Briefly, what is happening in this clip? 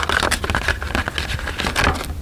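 Paper crackling and crinkling in quick irregular rustles as a letter is opened by hand, over a steady low rumble.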